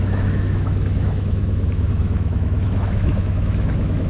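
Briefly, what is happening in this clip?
Motorboat engine running steadily, a low even drone, with some wind and water noise.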